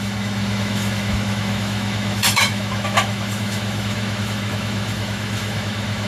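Two quick clinks of a ceramic bowl against a stainless steel pot about two and a half seconds in, with a fainter tap just after, over a steady low hum.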